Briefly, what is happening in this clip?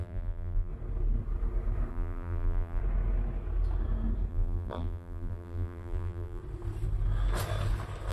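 Golf balls being putted along a carpet putting mat laid on a tatami floor.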